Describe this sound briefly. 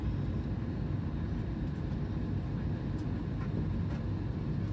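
Steady low rumble of an Airbus A321neo's air-conditioning and ventilation system, heard inside the cabin of the airliner parked at the gate with its engines not yet started.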